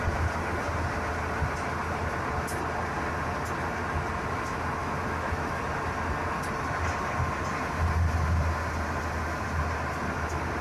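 Belt-driven stationary threshing machine (patoz) running steadily while wheat sheaves are fed into it: a continuous mechanical din with a low rumble that swells briefly at the start and again about eight seconds in.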